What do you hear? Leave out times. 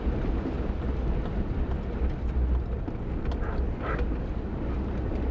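Suzuki Jimny driving along a rutted, muddy track, heard from inside the cabin: a steady low engine and road rumble, with frequent small knocks and rattles as the vehicle rides over the ruts.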